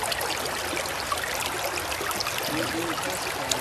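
Steady rush of running creek water, with a few faint clicks.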